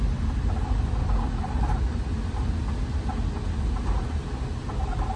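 Wind buffeting a phone microphone: a loud, choppy low rumble with no clear pitch.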